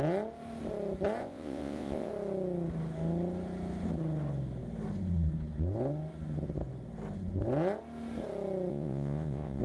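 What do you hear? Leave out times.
A Nissan 370Z's 3.7-litre V6 through a Top Speed full dual exhaust system with a centre resonator. After a single thump.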